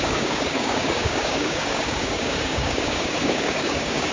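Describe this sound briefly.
Steady rush of white water as a mountain stream pours over boulders at the top of a small waterfall.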